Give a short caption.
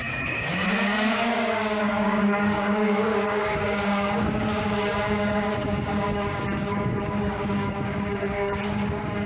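Electric VTOL drone taking off: its lift motors and propellers start just after the opening and whine at several steady high pitches, rising a little as the drone lifts and climbs.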